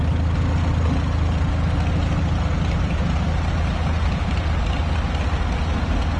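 A tractor engine idling steadily with a low, even rumble, which starts abruptly at the outset.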